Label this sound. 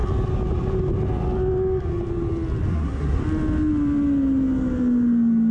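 motorcycle engine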